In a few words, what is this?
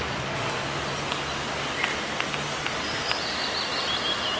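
bird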